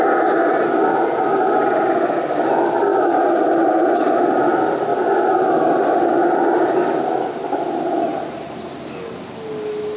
Estrada do Chapadão, Canela - RS, 95680-000, Brasil - Monkeys and birds in the Chapadão, Canela
Recorded on the Chapadão road, rural area of Canela, Rio Grande do Sul, Brazil, with Sony PCM-M10 recorder. The predominant sound is of monkeys known as bugios. Also heard are birds, dogs and chainsaws. #WLD2019
RS, Região Sul, Brasil, 18 July 2019